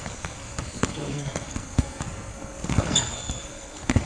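Basketball being dribbled on a hardwood gym floor, irregular bounces, with a brief sneaker squeak about three seconds in.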